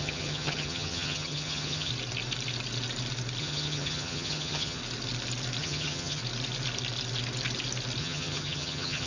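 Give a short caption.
Battered squid rings deep-frying in hot oil in an aluminium wok: a steady sizzling hiss with a low steady hum underneath.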